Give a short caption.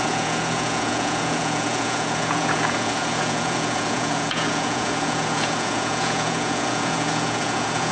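Steady mechanical hum of espresso-bar equipment, with a low note that pulses in an even, slow rhythm.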